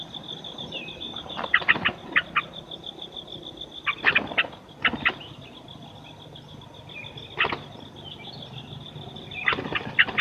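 A bulbul caught in a fish net flaps in several short bursts of quick strokes. Behind it runs a steady, fast-pulsing high insect trill.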